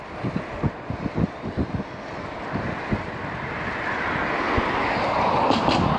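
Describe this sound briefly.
Wind buffeting the microphone of a moving bicycle in road traffic, with uneven low gusts. A motor vehicle passes close by.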